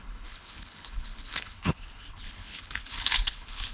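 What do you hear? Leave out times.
Irregular crinkling and rustling of handled material, coming and going in short spells, with a few faint bird chirps.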